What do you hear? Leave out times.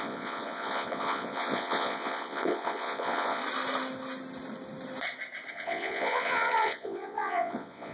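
Scattered light clicks and knocks as a plastic peanut butter jar and its screw lid are handled on a kitchen counter.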